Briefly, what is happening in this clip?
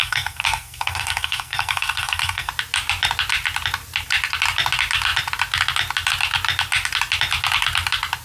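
Fast, steady typing on a modded Akko 3098B mechanical keyboard with lubed Akko POM Pink linear switches, POM keycaps, foam and tape mods: a dense stream of keystrokes with a few short breaks.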